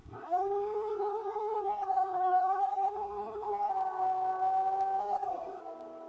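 A wolf howling: one long howl that rises at the start, holds a nearly steady pitch for about five seconds, then sinks and fades.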